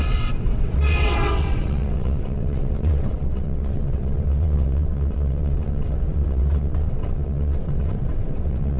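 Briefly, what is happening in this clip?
Bus cabin engine and road rumble while driving.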